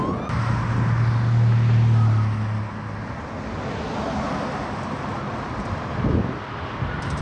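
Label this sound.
siren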